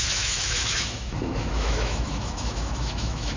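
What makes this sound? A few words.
hand rubbing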